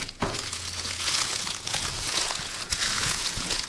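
A plastic padded shipping mailer crinkling and rustling steadily as it is handled and opened by hand.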